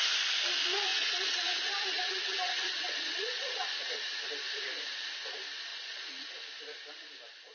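Chicken breasts sizzling between the hot plates of an Endever electric contact grill: a loud hiss of sizzle and steam that starts suddenly as the lid is shut and slowly fades away.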